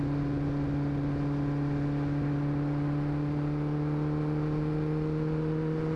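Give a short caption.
Kawasaki ZX-14R's inline-four engine through a Two Brothers aftermarket exhaust.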